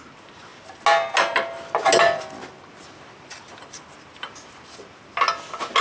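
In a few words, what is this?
brake hardware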